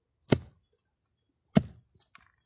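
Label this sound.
machete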